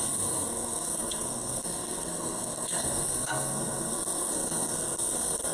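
Beef short ribs sizzling on a grill grate over live coals, a steady hiss, with a few sharp clicks about one and a half, two and a half and three seconds in as the long meat fork touches the grate.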